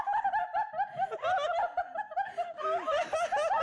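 People laughing hard: a continuous run of rapid, high-pitched giggles.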